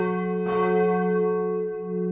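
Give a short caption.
A church bell being swung and rung.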